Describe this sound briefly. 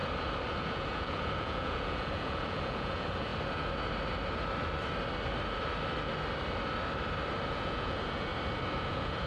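A steady mechanical drone with a constant hum, holding the same level and pitch throughout.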